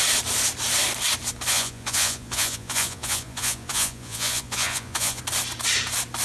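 Paintbrush scrubbing paint into upholstery fabric in quick back-and-forth strokes, a scratchy rasp about three times a second.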